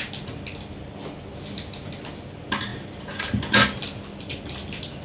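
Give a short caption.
Small plastic toy packet being picked open by hand: scattered light clicks and crinkles of the plastic.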